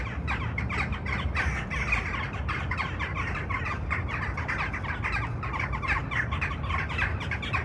Jackdaws na CVUT
When leaving the building of the Technical University, Dejvice, one evening, we heard this group of Jackdaws squabbling in the trees.
10 December